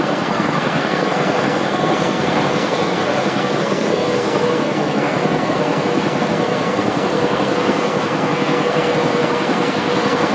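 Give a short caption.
A Chinook (B-234) tandem-rotor heavy helicopter flying past at a distance: a steady rotor and turbine drone with a faint steady whine.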